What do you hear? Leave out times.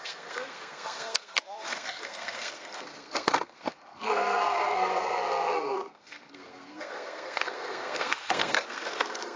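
Skateboard wheels rolling on concrete and tarmac, broken by the sharp clacks of tail pops and landings several times.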